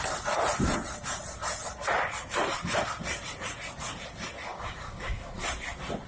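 Hand-sanding a bare wooden chair frame: quick back-and-forth rubbing strokes of abrasive on wood, fading in the second half.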